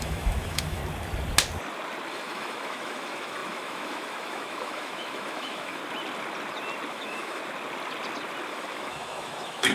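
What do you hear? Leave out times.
Steady rush of a shallow river running over stones.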